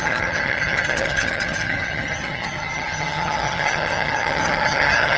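Model Amtrak diesel locomotive's sound decoder playing its engine running sound, steady throughout, softening a little midway and swelling again near the end.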